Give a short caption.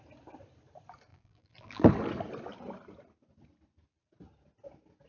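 A wooden canoe paddle stroking through water, with small splashes and drips.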